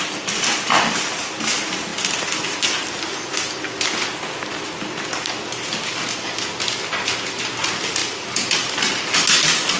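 Corgi puppy running around, his paws and claws making quick, irregular clicks and taps on the floor.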